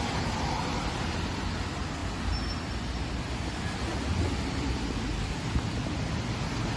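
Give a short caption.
Cars passing on a rain-soaked street, their tyres hissing on the wet asphalt over a steady hiss of rain and traffic.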